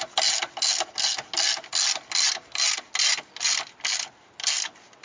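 Hand socket ratchet clicking in quick back-and-forth strokes, about two or three a second, as it runs a bolt down on a car's pendulum mount; the strokes space out slightly and stop near the end.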